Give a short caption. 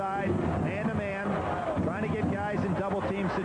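A television play-by-play commentator talking over the steady noise of an arena crowd at a basketball game.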